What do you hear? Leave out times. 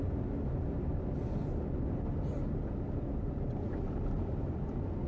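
Steady engine and road noise inside the cabin of a moving car.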